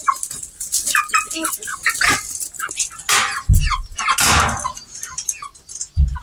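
Chickens clucking in short scattered calls, with a few sharp clicks, a rustle and dull thumps among them.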